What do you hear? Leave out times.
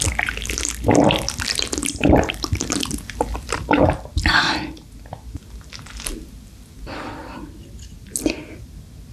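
A drink is poured from a bottle over ice into a glass mug.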